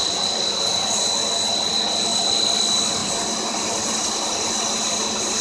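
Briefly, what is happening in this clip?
Twin-screw artificial rice extruders running: a steady machine drone with a constant high whine held on one pitch.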